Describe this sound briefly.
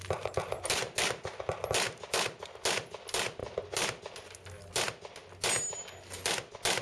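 A handgun fired again and again: dozens of sharp shots, mostly in quick pairs and short strings, separated by brief gaps.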